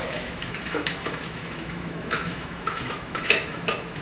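A utensil scraping and tapping against a plastic food-processor bowl, scooping chopped cranberries out: faint, scattered clicks and scrapes.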